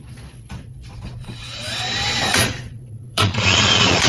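Cordless impact driver running bolts into a plastic splash shield under a car: two short runs, the first spinning up with a rising whine. Each ends in a sharp click as the bolt seats.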